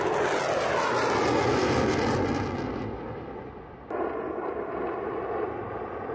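Fighter jet engine noise in a fast low flyby, the pitch falling as the jet passes and the noise fading away. About four seconds in, a sudden cut brings in another stretch of steady jet engine noise.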